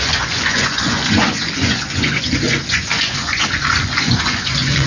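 Several pigs eating wet feed at a concrete trough: a steady run of chomping, smacking and slurping.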